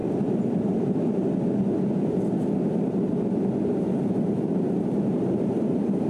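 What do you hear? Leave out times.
Jet airliner cabin noise in flight, heard inside the cabin: the engines and the air streaming past the fuselage make a steady, unchanging low noise.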